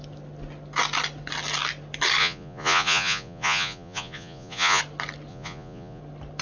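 Table knife scraping plant-based butter across a slice of dark, dry toast: a quick run of short, crunchy scrapes that dies away shortly before the end.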